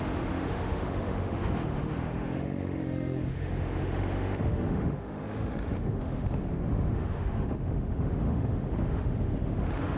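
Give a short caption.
On-board sound of a KTM 690 SMC R's single-cylinder engine through a Sebring exhaust with the dB-killer removed, revs rising and falling through gear changes and throttle on the bends.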